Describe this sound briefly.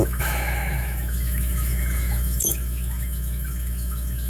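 Small metallic clicks and rattles of a lock cylinder's parts being handled and taken apart.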